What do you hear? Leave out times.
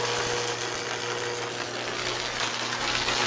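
High-voltage electric arc from a 34.5 kV pole transformer burning into moist sand, sizzling and crackling continuously over a steady low hum as it melts the sand into glass fulgurites.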